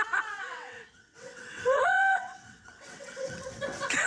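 Women laughing, opening with a quick run of "ha-ha-ha" pulses, followed by a short rising voiced call about two seconds in and another rising call near the end.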